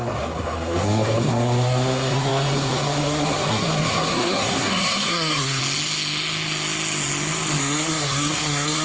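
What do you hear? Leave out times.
Farm tractor's diesel engine working at full load as it pulls a weight-transfer sled.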